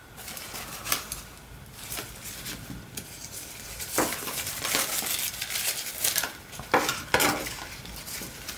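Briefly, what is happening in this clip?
Hands handling a braided latex clothesline and stuffing it into its mesh pouch.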